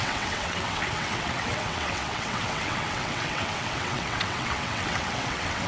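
Steady hissing outdoor background noise with a few faint clicks scattered through it.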